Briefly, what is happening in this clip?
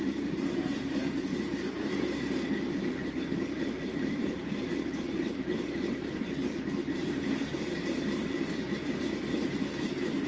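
Vitamix blender motor running steadily, blending soaked sea moss and water into a smooth, pale gel.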